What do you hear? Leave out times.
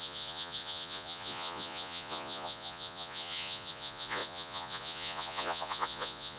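Male strawberry poison-dart frog (Oophaga pumilio, 'blue jeans' morph) giving its advertisement call to attract females: a long, rapid series of high chirps.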